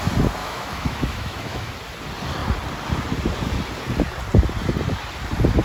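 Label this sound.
ocean waves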